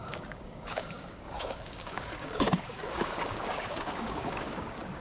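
Water lapping and splashing with wind on the microphone, with scattered knocks and one loud splash or knock just under two and a half seconds in.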